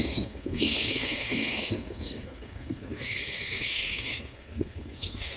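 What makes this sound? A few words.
bird chicks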